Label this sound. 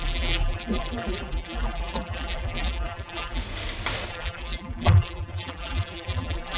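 frying pan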